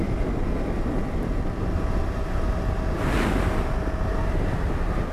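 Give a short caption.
Motorcycle engine and road noise while riding at a steady cruise.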